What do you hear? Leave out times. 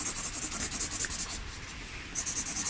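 Felt-tip marker scribbling back and forth on paper as a shape is coloured in, a faint rapid scratching that stops briefly several times when the pen is lifted.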